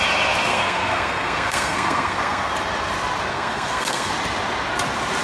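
Badminton rally: rackets striking a shuttlecock in three sharp, separate hits over the steady background noise of an indoor sports hall.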